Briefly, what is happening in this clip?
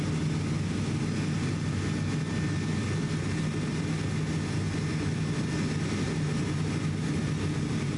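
Inside the cabin of an ATR42-600 turboprop airliner on its landing approach: the steady drone of its Pratt & Whitney PW127M turboprop engines and propellers, with a strong low hum.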